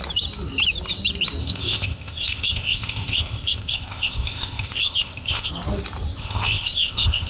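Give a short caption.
A group of young chicks peeping continuously: many short, high cheeps overlapping one another, with a few faint clicks among them.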